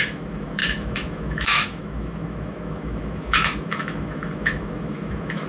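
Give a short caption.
YC Onion camera quick-release plates and clamps clicking and clacking as they are handled and snapped together: irregular sharp clicks and knocks.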